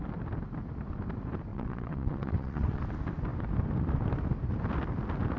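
Wind buffeting the microphone of a camera moving along a road: a steady low rumble that grows louder and more hissy near the end.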